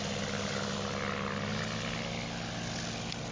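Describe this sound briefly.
SportCruiser light aircraft's propeller and Rotax 912 flat-four engine running steadily as the plane moves along the runway.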